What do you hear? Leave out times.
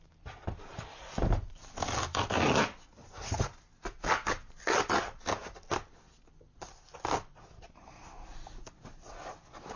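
A cardboard shipping box being opened by hand: tearing, scraping and rustling of tape and cardboard in irregular bursts.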